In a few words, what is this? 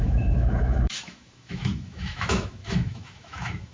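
toilet paper roll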